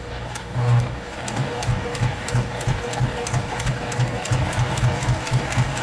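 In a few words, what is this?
sewing machine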